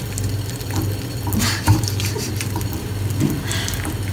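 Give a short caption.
Wooden spoon stirring kuymak, a thick cornmeal and melted-cheese mix, in a ceramic dish: soft squishing and scraping as the stretchy cheese is worked in.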